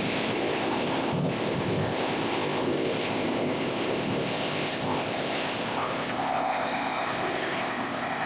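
Passenger coaches of the Tezgam Express passing at speed just below: a loud, steady rushing rumble of wheels on rail.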